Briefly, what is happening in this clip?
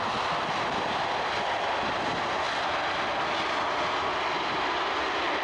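Turbofan jet engines of a Boeing 787-9 (Rolls-Royce Trent 1000) on the runway.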